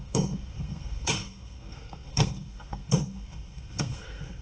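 Picture-frame back being closed: flexible retaining levers pushed down with a screwdriver, clicking into place. There are four sharp clicks about a second apart and a fainter one near the end.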